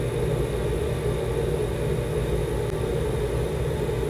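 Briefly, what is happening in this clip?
Ceiling ventilation fan running with a steady low hum and rumble.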